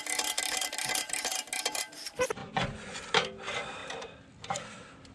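Davit winch mechanism working under load: rapid clicking and rattling for about two and a half seconds, then scattered clicks and knocks.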